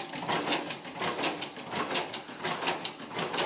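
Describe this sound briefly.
1903 40 hp Union stationary gas engine running, with a fast, even clatter of mechanical clicks.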